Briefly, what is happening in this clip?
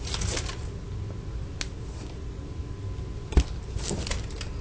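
A cat pawing at a picture leaning against a wall, making scratchy, crinkling rubs.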